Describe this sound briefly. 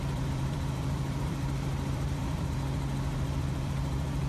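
Robinson R44 helicopter in cruise flight, heard from inside the cabin: a loud, steady drone of engine and rotors with a constant low hum.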